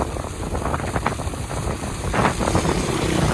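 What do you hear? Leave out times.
Wind buffeting the microphone of a bicycle-mounted camera, with tyre and road noise from riding on pavement and scattered short knocks.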